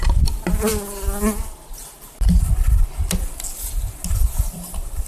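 Honeybees buzzing from a wintering colony as its wooden ceiling boards are lifted, the buzz coming and going in short stretches, with one sharp knock of wood about three seconds in. The colony is restless, humming through the winter, which the beekeeper puts down to the cluster sitting high on sealed honey and getting chilled below.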